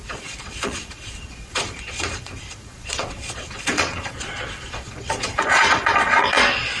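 Socket wrench loosening and unscrewing a lawn tractor's spark plug: faint scattered metallic clicks and scraping, with a cluster of louder clicks about five and a half to six and a half seconds in.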